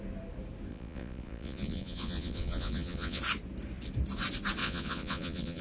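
A glitter-coated foam star rubbed against a palm, a quick, rhythmic, faint scratchy rasping. It comes in two spells with a short break about three and a half seconds in.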